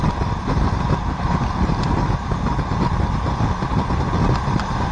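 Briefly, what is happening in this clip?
ALn 668 diesel railcar running along the line, heard from on board: a steady engine drone with wheel-on-rail rumble and scattered sharp clicks from the track.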